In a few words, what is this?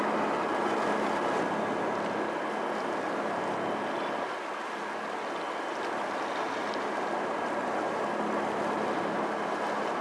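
water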